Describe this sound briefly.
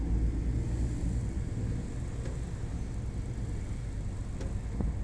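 MAN TGS 18.400's inline-six diesel engine running at steady revs under light load, heard inside the truck's cab as a low drone with road noise, cruising at an even speed. A few light knocks sound over it.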